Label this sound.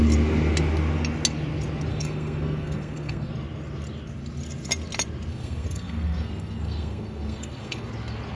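brake shoes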